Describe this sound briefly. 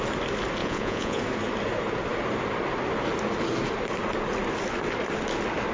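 Light clicks and brief rustles from a bicycle frame bag being handled, its phone-pouch flap lifted and moved, scattered over a steady background hiss.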